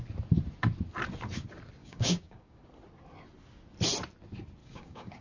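Two dogs play-wrestling on the floor: scuffling and low, uneven mouthing noises, with two short, sharp, hissing huffs about one and a half and three and a half seconds in, the loudest sounds.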